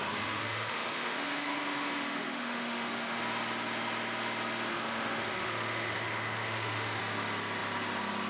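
4.1-litre Chevrolet straight-six engine running steadily on wood gas, its note wavering slightly as the gas/air mixture valve is adjusted.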